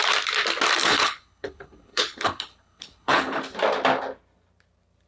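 Clear plastic bag crinkling and crackling as an action figure is pulled out of it, in two spells with a few short clicks between them, stopping a little over three-quarters of the way through.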